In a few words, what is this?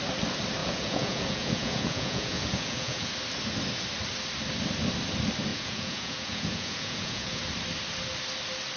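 thunderstorm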